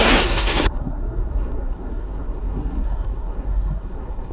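A brief rush of rustling noise stops about a second in, leaving the steady low rumble of a vehicle engine idling.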